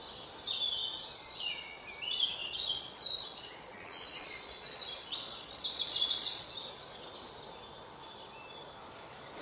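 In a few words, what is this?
bird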